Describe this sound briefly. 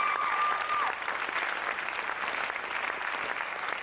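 Theatre audience applauding steadily.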